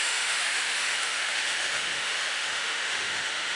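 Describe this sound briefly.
Model trains running on the layout track: a steady noisy whir of wheels and motors with faint clicks.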